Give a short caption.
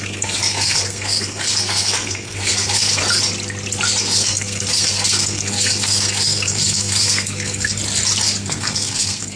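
Water trickling and splashing down a small built-in terrarium waterfall, with a steady low hum underneath.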